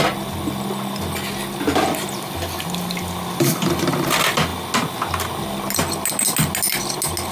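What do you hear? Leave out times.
A whisk stirring thickening fruit sauce in a stainless steel pot.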